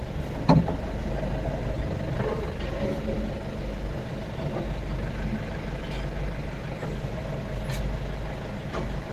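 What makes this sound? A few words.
vehicle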